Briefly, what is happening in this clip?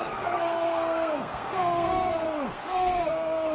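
A male radio football commentator shouting "gol" over and over.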